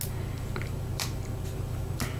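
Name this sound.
clicks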